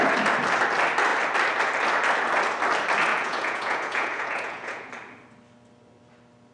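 Applause from a room of people clapping, which dies away about five seconds in and leaves a quiet room with a faint steady hum.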